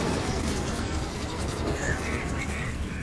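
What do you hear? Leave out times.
Outdoor nature ambience.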